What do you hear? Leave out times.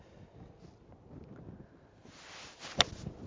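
Golf iron striking a ball off fairway turf.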